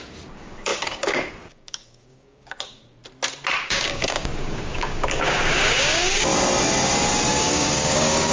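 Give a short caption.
Kitchen handling clicks and knocks.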